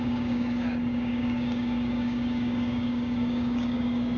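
A steady machine hum, one constant low tone over a soft hiss.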